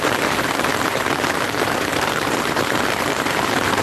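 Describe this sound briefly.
Steady heavy rain falling on an open umbrella directly overhead and on the surface of a lake: a dense, even patter with no let-up.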